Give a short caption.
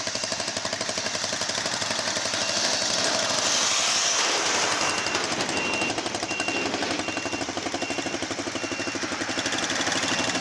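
Off-road vehicle engine running hard close by, with a fast, even rattling beat.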